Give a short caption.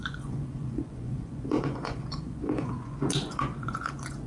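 A mouthful of edible clay being chewed: soft, moist crunching and clicking, with a few sharper crunches scattered through it.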